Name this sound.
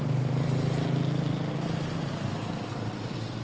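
traffic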